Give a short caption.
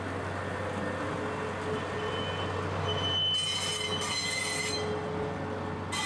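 A small diesel shunting locomotive moving a train of rail cars slowly past: a steady engine rumble with the running of steel wheels on the rails.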